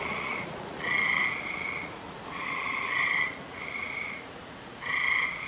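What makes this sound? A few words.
frog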